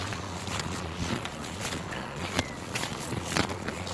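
Footsteps of a person walking, soft irregular knocks about two a second, over a low steady hum.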